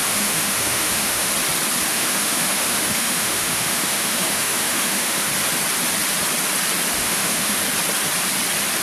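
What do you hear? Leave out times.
A waterfall: thin strands of water cascading down a steep rock face and splashing onto rocks, making a steady, even rush.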